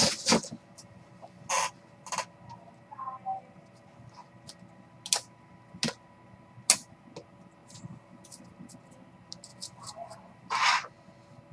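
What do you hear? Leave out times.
Hard plastic trading-card holders clicking and clacking against each other and the table as they are handled and set down, with scattered light clicks and a few short scrapes.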